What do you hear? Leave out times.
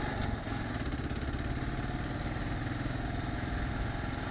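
Kawasaki KLR 650's single-cylinder engine running steadily at low road speed as the bike is ridden slowly.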